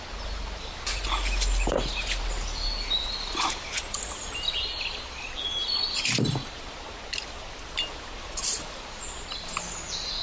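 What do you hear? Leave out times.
Scattered light clicks and knocks from a stained-glass panel and hand tools being handled on a work mat, over a steady faint hiss.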